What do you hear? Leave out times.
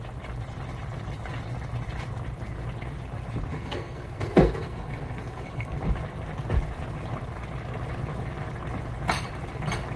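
A pot of Filipino pork menudo stew simmering with a steady bubbling, being boiled for its last few minutes until done.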